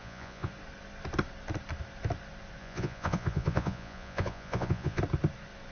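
Typing on a computer keyboard: a run of irregular key clicks, some in quick clusters, starting about a second in and stopping shortly before the end, as a short label is keyed in.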